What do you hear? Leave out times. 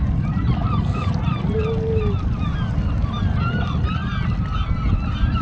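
A dense chorus of many short, repeated animal calls from a rocky islet.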